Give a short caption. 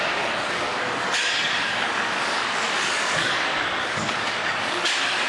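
Youth ice hockey play: several sharp stick-and-puck clacks and thuds against the boards over a steady, loud rush of rink noise.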